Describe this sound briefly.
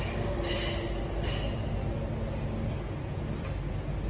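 MTR C-train metro car running on the Kwun Tong Line, heard from inside the passenger saloon: a continuous low rumble of wheels on rail.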